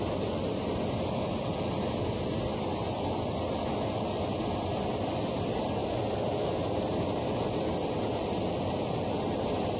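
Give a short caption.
JetCat PHT2 model-helicopter turboshaft turbine running steadily, a high whine over a rushing exhaust noise.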